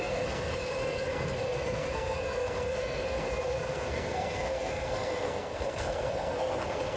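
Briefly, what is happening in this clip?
Freight train of autorack cars rolling past: steady rumble of steel wheels on the rails with a continuous hum, and a high wheel squeal that comes and goes several times.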